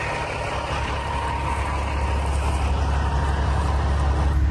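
Semi-truck diesel engine running with a steady low drone that grows louder over the few seconds.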